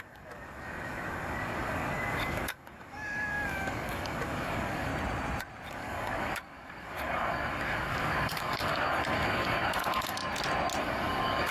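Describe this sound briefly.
Airliner's engines growing steadily louder as it comes close, with a high whine that slides slowly down in pitch as it passes.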